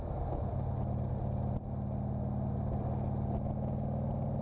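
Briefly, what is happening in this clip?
Motorcycle engine running under throttle while riding uphill, heard from the bike itself.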